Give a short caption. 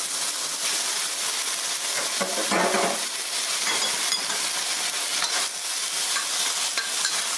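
Chicken and sliced onion sizzling in hot oil in a wok as they are stir-fried, a steady hiss with the metal ladle and spatula clicking and scraping against the wok.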